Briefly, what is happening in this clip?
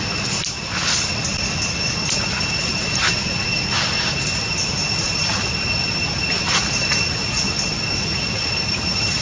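Steady high-pitched insect trilling, with scattered sharp clicks and taps over it.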